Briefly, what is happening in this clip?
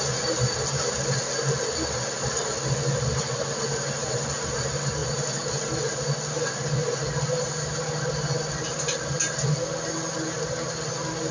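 Electric blender running, grinding corn kernels with water into a yellow liquid for curau.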